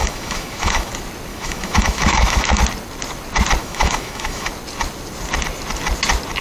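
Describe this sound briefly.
Bicycle clattering over rough off-road ground.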